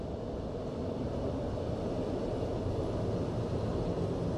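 KTM Komuter Class 83 electric multiple unit running over a bridge: a steady rumble that grows gradually louder as it approaches.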